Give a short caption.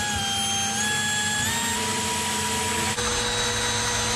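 Cordless drill driving a paddle mixer through a 5-gallon bucket of Fluid Film undercoating.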